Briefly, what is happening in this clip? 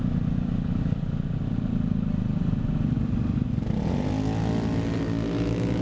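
Small 49cc Honda Ruckus scooters riding in a group, their engines buzzing under heavy wind rumble on the microphone.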